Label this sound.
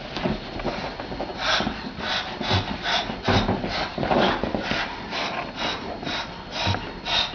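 cockatoo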